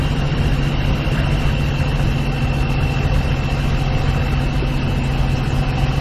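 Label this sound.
motorcycle engine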